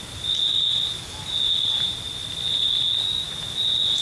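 A cricket trilling: a high, even trill repeating in runs of under a second with brief breaks, about once a second.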